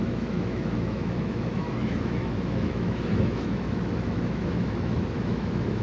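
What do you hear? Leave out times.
MBTA Green Line light-rail car heard from inside.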